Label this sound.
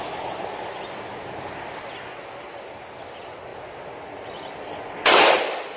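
pistol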